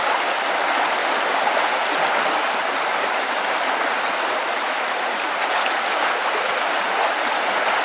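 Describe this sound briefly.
Steady rush of river water pouring over a low concrete weir.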